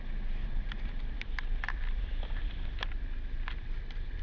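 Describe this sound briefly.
Car driving, heard from inside the cabin: a steady low rumble of engine and road, with scattered sharp knocks and rattles.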